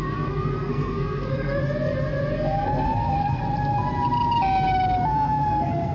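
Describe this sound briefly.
A siren whose pitch rises in gliding steps.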